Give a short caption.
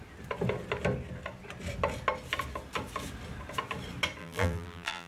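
Irregular metal clinks and knocks of a socket ratchet and wrench working the rear brake caliper bolts.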